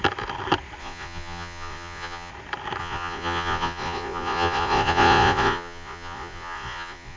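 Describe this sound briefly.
Airflow rushing and buffeting over the camera's microphone in flight under a tandem paraglider, swelling and easing in gusts, with a couple of sharp clicks.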